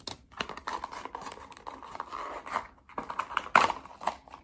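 Blind-box packaging handled and opened: small plastic bag and cardboard box crinkling, rustling and clicking, with one sharper, louder crackle about four seconds in.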